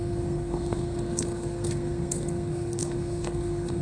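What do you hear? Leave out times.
Close-miked chewing of luchi (puffed fried bread) with chana dal, eaten by hand, with scattered short wet mouth clicks. A steady low hum runs underneath.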